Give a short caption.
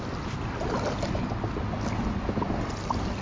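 Kayak paddle strokes splashing in the water at an irregular pace as the kayak is paddled backwards, with wind rumbling on the microphone.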